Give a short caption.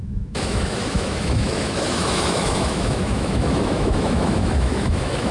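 Wind buffeting the microphone and sea waves washing against a small boat, as a steady rushing noise with gusty low rumble.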